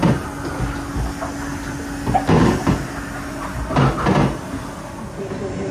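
A few sharp household knocks and clatters, like things being handled and set down in a kitchen. There is one near the start, a louder cluster about two seconds in and another around three and a half seconds in, all over a faint steady hum.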